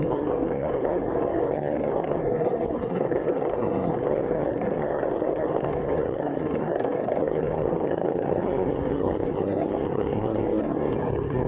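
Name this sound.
kart engine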